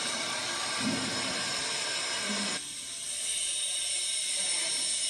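Abrasive cutting disc grinding through metal stock, a steady high hissing grind that dips briefly about two and a half seconds in and then comes back a little louder.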